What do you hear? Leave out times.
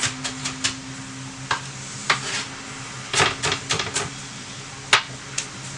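Kitchen knife dicing an onion on a cutting board.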